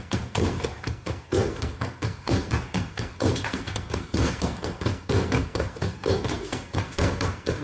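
Hands clapping and tapping out a rhythm, a steady beat with a stronger hit about once a second and quicker, lighter taps in between.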